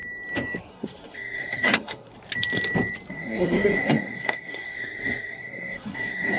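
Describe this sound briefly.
A car's door-open warning chime sounding with the driver's door open.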